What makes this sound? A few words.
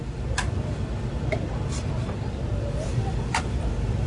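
spatula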